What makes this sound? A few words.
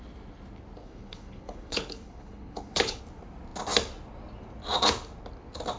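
knife on ice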